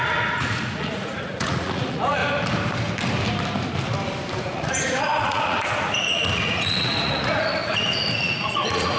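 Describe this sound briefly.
Live sound of a men's basketball game in a gym: players' voices calling out, sneakers squeaking and the ball bouncing on the hardwood floor, echoing in the hall.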